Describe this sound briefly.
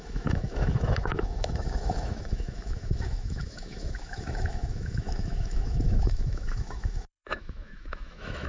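Water sloshing and gurgling around a camera moving in and out of the water's surface, muffled while it is under.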